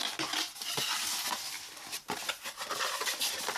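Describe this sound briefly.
Hands unboxing packaging: a cardboard box tapped, turned and its flaps opened, a paper manual rustling, and a styrofoam packing block being worked out of the box, with many taps, scrapes and crinkles.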